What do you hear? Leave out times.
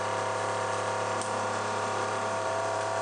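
Electric drive motor spinning a chrome automotive alternator on a bench test rig. It runs steadily, with a low hum under a whine of several steady tones.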